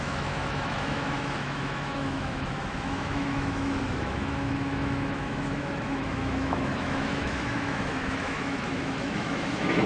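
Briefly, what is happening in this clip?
The diesel engine of a demolition excavator running steadily, a continuous pitched hum over a rumbling haze.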